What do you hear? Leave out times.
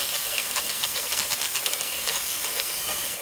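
Electric hand mixer running, its beaters whirring through chocolate cake batter in a steel bowl with a steady motor whine.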